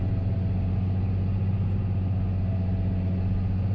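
Tractor engine running steadily, heard from inside the cab: an even, low hum that holds without change.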